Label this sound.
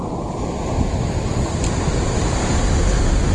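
ocean surf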